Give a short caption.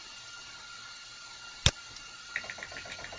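Computer keyboard being typed on.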